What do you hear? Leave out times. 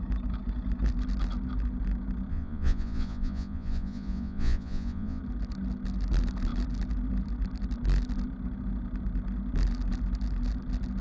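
Bicycle ride noise: a steady low rumble with frequent rattles and clicks.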